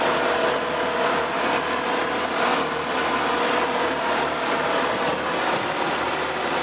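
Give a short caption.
A 1987 Force 35 HP two-stroke outboard motor running steadily, pushing a pontoon boat along at cruising speed.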